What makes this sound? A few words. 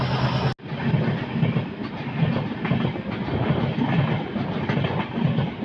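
passing train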